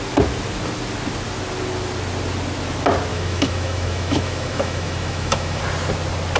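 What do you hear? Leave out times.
Scattered sharp taps and clicks of a plastic card squeegee and fingertips against a car's infotainment screen while smoothing a wet screen protector into place.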